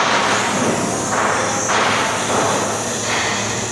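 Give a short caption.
Handheld plasma cutter cutting through steel plate: a steady hiss from the arc and air jet, with irregular crackling as the cut goes through the metal.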